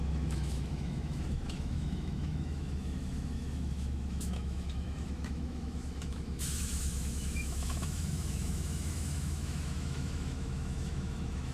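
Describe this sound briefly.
LiAZ 5292.67 city bus heard from inside the cabin while riding: a steady low engine and drivetrain drone with road rumble.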